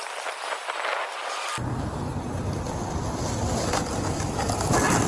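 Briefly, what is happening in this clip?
Skateboard wheels rolling on rough concrete.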